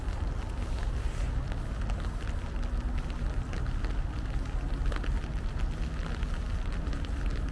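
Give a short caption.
Steady rain falling, a constant hiss with scattered sharper drop ticks over a deep low rumble.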